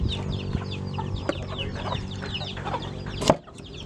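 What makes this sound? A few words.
chicks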